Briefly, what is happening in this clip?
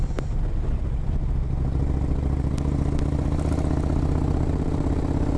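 Harley-Davidson Road Glide's Screaming Eagle 113 cubic inch V-twin running at road speed through a loud exhaust.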